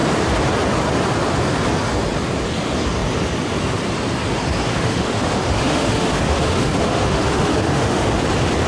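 Ocean surf breaking and washing up a sand beach, a steady rush that swells slightly about two-thirds of the way through, with wind rumbling on the microphone underneath.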